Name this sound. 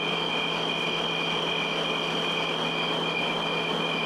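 cricket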